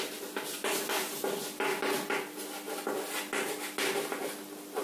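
Chalk tapping and scratching on a chalkboard as words are written: a run of sharp, irregular taps, a few each second.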